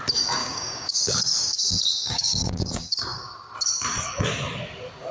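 Basketball bouncing on a hardwood gym floor: a string of sharp, irregular bounces with high-pitched squeaks among them, ringing in the large hall.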